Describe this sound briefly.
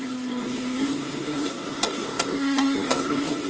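Oxy-fuel cutting torch hissing as it cuts the steel of a crane boom, with scattered crackles.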